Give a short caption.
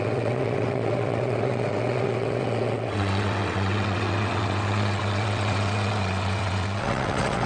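Fiat tractor engines running steadily under load, heard as a run of clips that cut abruptly several times, each at a different steady engine pitch.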